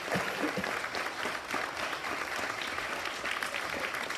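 An audience of schoolchildren applauding: a dense, steady clapping from many hands.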